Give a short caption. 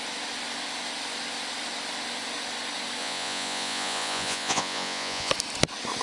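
Steady, even blower-like hiss with a faint steady hum, as from an air-moving machine running nonstop.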